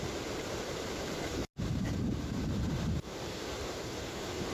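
Wind buffeting the microphone: a steady rushing noise that cuts out for an instant about two seconds in, then blusters more heavily in the low end for about a second and a half before settling back.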